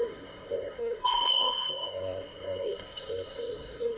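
A short, loud double toot on a steam locomotive's whistle, followed near the end by steady steam hissing from the cylinder drain cocks. Under it, a low cooing note repeats steadily, two or three times a second.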